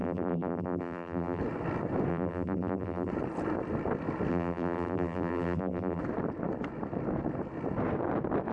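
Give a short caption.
Wind buffeting the microphone of a bicycle-mounted action camera, with road-bike tyre and road noise underneath, as a muffled, uneven rush.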